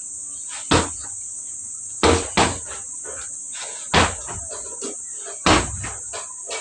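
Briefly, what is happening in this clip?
Gloved punches hitting a hanging heavy bag.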